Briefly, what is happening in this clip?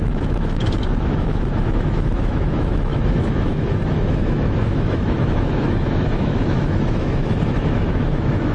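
Steady road noise of a car cruising at highway speed, heard from inside the cabin: a constant low rumble of tyres and engine with rushing air.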